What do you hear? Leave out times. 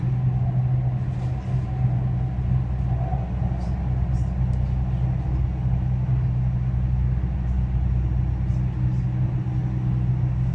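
Dubai Metro driverless train running at speed on elevated track, heard from inside the car: a steady low rumbling hum.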